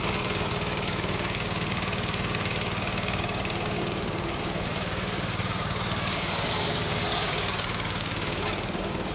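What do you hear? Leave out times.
Petrol engine of a remote-controlled tracked mower running steadily as the mower drives on its rubber tracks.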